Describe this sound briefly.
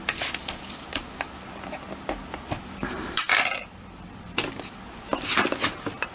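Craft tools tapping, clicking and scraping on card and a cutting mat as the corners of a card-covered chipboard piece are pushed in with a bone folder and a metal stylus.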